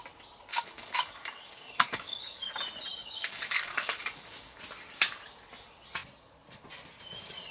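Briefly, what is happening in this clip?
Irregular sharp snaps and rustles, several loud ones among them, with short high bird chirps now and then.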